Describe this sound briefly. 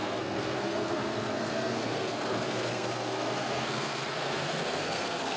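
A field of IMCA Sport Modified race cars, their V8 engines running at part throttle as the cars circle a dirt oval under caution, making a steady blend of exhaust notes.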